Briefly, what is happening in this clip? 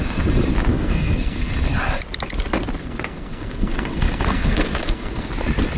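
Mountain bike riding down a wet, muddy trail: the rumble and rattle of tyres and bike over rough ground, with wind on the microphone.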